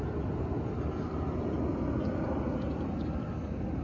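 A formation of aerobatic display jets flying overhead: the steady, loud noise of their jet engines.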